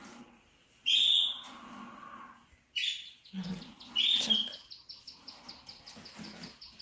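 King quail (Chinese painted quail) calling: four short, loud, high-pitched calls about a second apart. From about four and a half seconds in comes a fast, even ticking of about seven a second. A sharp knock sounds at the very end.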